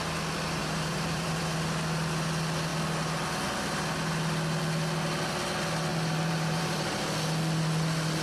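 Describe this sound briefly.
John Deere tractor diesel engines and a trailed potato harvester running together while harvesting: a steady, loud engine drone with a strong low hum under the noise of the harvester's working machinery.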